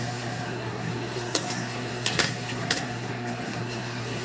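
Disposable protective gloves being pulled onto the hands, with faint rustling and a few short snaps of the glove material, over a steady background hum.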